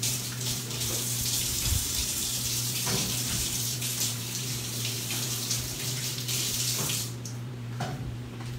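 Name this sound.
water tap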